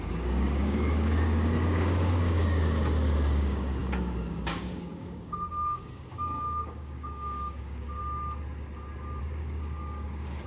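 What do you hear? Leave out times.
Natural-gas automated side-loader garbage truck: the engine revs as the hydraulic arm works.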